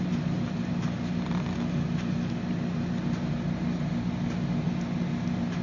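A steady low machine hum, with a few faint small clicks as a clear plastic keycap is handled between the fingers.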